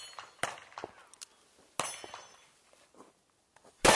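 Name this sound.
gunshot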